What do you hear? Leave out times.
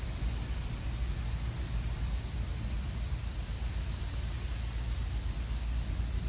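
A steady, high-pitched chorus of insects shrilling without a break.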